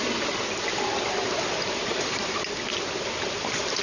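Shallow woodland stream running steadily, with a faint click about two and a half seconds in.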